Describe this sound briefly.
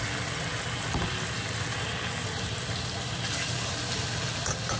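Chicken thighs sizzling as they brown in a nonstick frying pan.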